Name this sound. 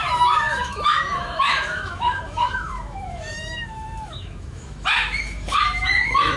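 dog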